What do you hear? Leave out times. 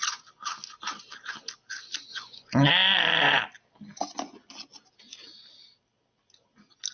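Someone biting and chewing Lay's Stacks potato crisps.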